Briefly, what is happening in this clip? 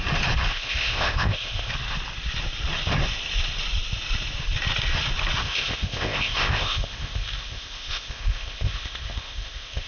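Skis sliding over snow, with several short scrapes at irregular intervals as the edges bite in turns, over a steady rumble of wind buffeting the head-mounted camera's microphone.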